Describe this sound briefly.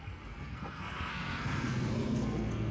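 A vehicle passing by.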